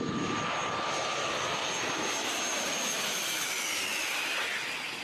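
Twin-engine turboprop airliner passing low overhead on landing approach: loud engine and propeller noise with a high whine that drops in pitch as it goes by, fading near the end.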